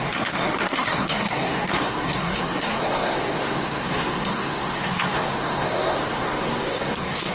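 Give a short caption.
Light clicks and ticks of thin wire being wound by hand into loops around a model tree trunk, over a steady machine-like hum.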